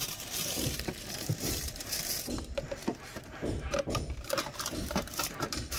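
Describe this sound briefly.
Plastic bags rustling and crinkling as packed food is pushed into a freezer, with irregular light knocks of plastic containers against the freezer's shelves.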